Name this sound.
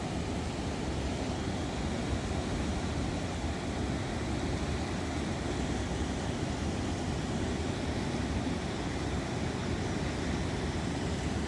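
rapids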